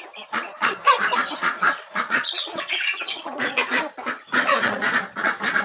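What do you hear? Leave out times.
Flock of chickens and a duck feeding on rice: clucking and honk-like calls mixed with many quick taps.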